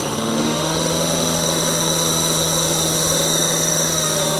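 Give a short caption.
Hayter 48 rotary lawn mower's petrol engine, just started on choke.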